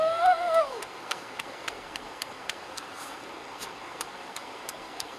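A child's short voiced sound, rising then falling in pitch, then crisp clicks from chewing and biting lettuce and chicken, a few per second.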